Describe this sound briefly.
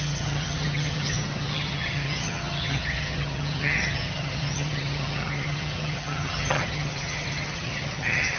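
Birds calling: scattered short chirps and a few quick falling whistles, over a steady low background hum.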